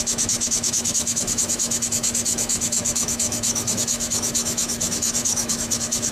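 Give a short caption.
Sandpaper rubbed rapidly back and forth by hand over a metal Dukoff saxophone mouthpiece.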